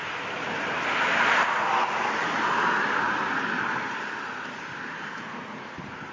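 A vehicle passing by: a rushing noise that swells to its loudest about one and a half to two and a half seconds in, then slowly fades away.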